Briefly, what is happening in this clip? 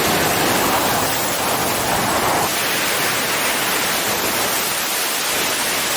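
Loud, steady rush of wind buffeting the camera microphone during wingsuit flight in freefall, swelling and easing now and then.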